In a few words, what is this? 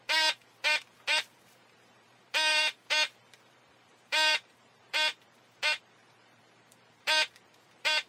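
desoldering gun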